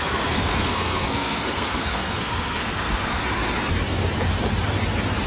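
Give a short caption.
A steady, loud rushing noise with a fluctuating low rumble underneath.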